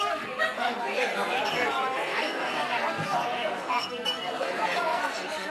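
Many people talking at once in a crowded room, party chatter, with glasses clinking now and then.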